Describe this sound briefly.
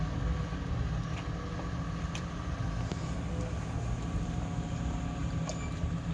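Heavy excavator diesel engine running steadily under working load, with a few faint clanks.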